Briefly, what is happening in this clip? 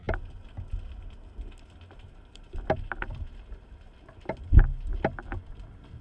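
Underwater sound picked up through a camera's housing: low rumbles of moving water come and go, with scattered sharp clicks and knocks.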